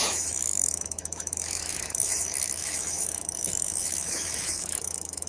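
Daiwa Caldia LT spinning reel being cranked steadily, its gears whirring and ticking as line is wound in against a hooked fish on a bent rod. A brief knock just under half a second in.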